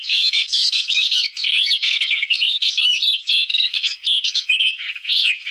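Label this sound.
birds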